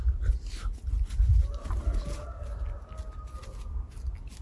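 A rooster crowing once, a single long call starting about one and a half seconds in and lasting about two seconds.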